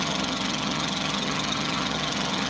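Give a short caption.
MTD walk-behind lawn mower's small four-stroke engine running at a steady speed.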